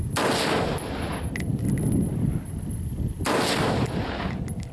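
Two shots from a .223 AR-15 rifle, about three seconds apart, each trailing off in echo, fired while sighting in a new scope.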